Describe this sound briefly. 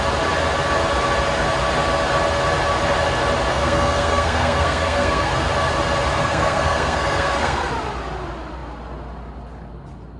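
A bank of six PC cooling fans switched on together.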